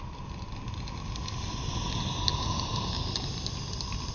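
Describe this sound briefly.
A garden-railway model Garratt steam locomotive and its freight wagons roll past at track level.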